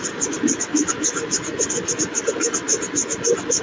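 A small brush scrubbing a liquid-damaged area of a laptop logic board: faint, quick scratchy strokes, about seven a second, as the corrosion around a resistor is cleaned off.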